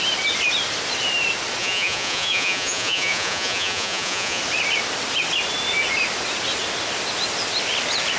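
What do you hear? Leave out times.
Small birds chirping faintly in short scattered calls over a steady, soft outdoor hiss.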